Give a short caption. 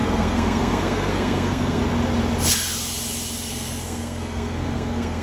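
Mack truck-mounted Schwing concrete pump running steadily as it pumps concrete, with a few sharp knocks along the way.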